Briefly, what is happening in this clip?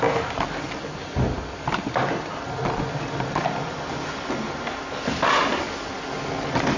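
Handling noise as equipment is moved about.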